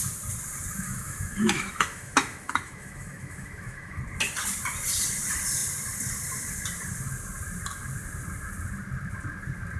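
Stir-fry sizzling in a hot wok while a metal spatula scrapes and knocks against the wok, scooping the food out. A handful of sharp clicks stand out about one and a half to four and a half seconds in, over a steady hiss and low rumble.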